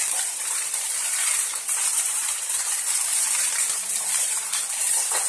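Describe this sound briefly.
Stir-frying in a stainless steel wok: a spatula clanks and scrapes against the pan many times over a steady high sizzle.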